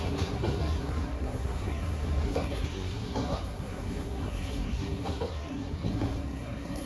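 Autorack freight cars rolling past close by: a steady rumble of steel wheels on the rail, with irregular clicks and clunks as wheels pass over rail joints.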